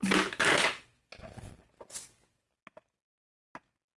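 Paper pattern booklet rustling and crinkling as it is handled close to the microphone: two short loud rustles in the first second, then a few faint ticks of paper.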